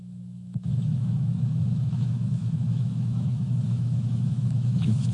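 Steady low rumble of a large hall's ambience picked up through open microphones, coming in suddenly about half a second in, with a few faint taps and rustles near the end.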